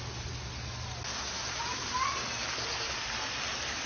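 Spray from a water jet falling onto a pond surface: a steady, rain-like patter and hiss that grows louder about a second in.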